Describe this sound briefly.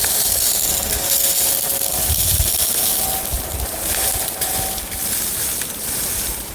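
A plastic bag of citric acid crystals crinkling and rustling in uneven crackly bursts as it is handled and the crystals are tipped onto a pocket scale's tray.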